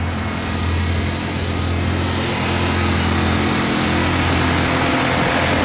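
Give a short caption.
Dodge Ram 2500's Magnum V8 gasoline engine running steadily at a raised idle, freshly jump-started off a dead battery.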